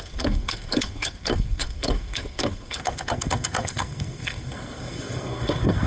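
Hydraulic bottle jack pumped with a length of pipe as its handle: a metallic click on each stroke, about two a second, then a quicker run of clicks. One louder knock near the end.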